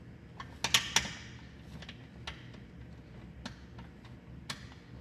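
Scattered light clicks and clinks of hand tools and small parts being handled, irregular rather than rhythmic, with a sharper cluster of clicks about half a second in.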